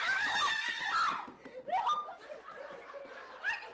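People laughing loudly in high-pitched voices, strongest for the first second and a half, then a shorter burst about two seconds in and a brief one near the end.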